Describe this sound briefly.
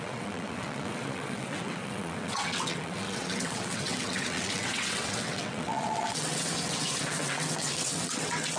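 Dashi stock being poured through a strainer and into containers, a steady run of pouring and splashing liquid over a low kitchen hum.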